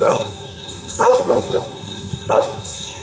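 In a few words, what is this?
dog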